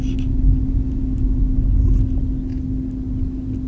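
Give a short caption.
A car idling, heard from inside the cabin: a steady low rumble with a constant hum, and a few faint clicks.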